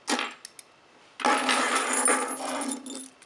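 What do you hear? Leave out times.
Rigid Speedcuffs handcuffs and a bunch of keys being handled and unlocked: keys jangling and the steel cuffs clicking and rattling in short bursts.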